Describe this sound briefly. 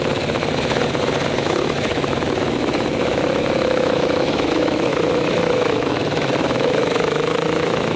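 Enduro motorcycle engine running under way, heard on board, its revs rising and falling steadily as the bike rides along dirt tracks.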